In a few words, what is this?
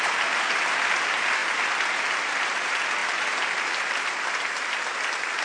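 applause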